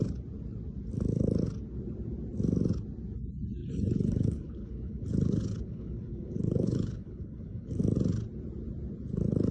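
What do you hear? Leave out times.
Domestic cat purring while being stroked on the head.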